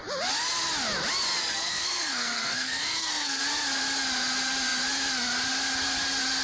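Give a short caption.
FPV quadcopter's motors and propellers whining.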